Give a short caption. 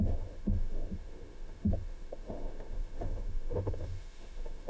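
Muffled underwater sound through an action camera's waterproof housing.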